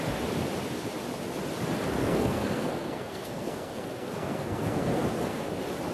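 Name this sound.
wind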